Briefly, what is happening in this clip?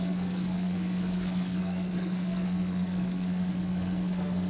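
Steady, loud motor hum of commercial kitchen machinery, with a constant hiss over it.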